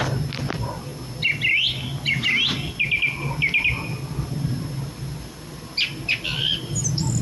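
Nightingale singing in separate phrases: a couple of sharp whip-like notes, then rising whistled notes and a fast run of about five repeated notes, and high thin notes near the end. A steady low rumble sits underneath.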